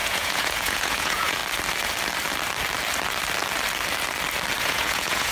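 Steady rain falling, with many sharp, close drop hits throughout.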